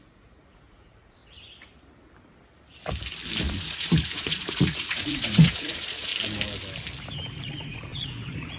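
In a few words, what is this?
dripping water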